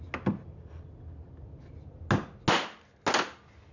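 Ball peen hammer striking a steel hole punch through gasket material into a wood block: two light taps, then three sharp, ringing metal knocks in quick succession about two and a half seconds in.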